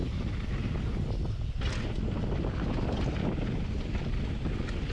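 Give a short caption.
Heavy wind noise on the camera microphone while a mountain bike rides fast down a dirt trail, with the tyres crunching over dirt and gravel and the bike clattering over bumps.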